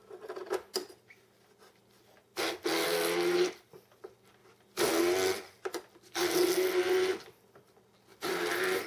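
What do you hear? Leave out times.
Handheld stick (immersion) blender puréeing boiled cauliflower in a stainless steel saucepan.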